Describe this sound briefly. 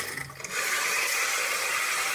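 A vintage battery-operated Alps Westland tin toy helicopter running: its small electric motor and gears whirr while the main rotor spins.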